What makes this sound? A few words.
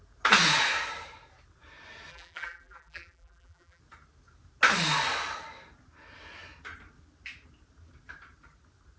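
breathing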